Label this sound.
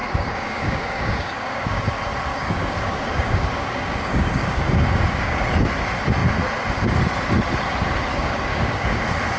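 diesel railcar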